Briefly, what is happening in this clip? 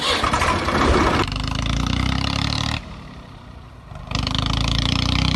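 Birds chirping faintly.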